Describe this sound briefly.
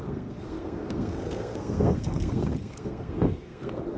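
Steady wind rumble on the microphone outdoors, with brief scraping hiss at times.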